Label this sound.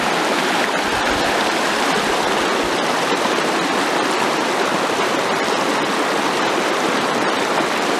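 river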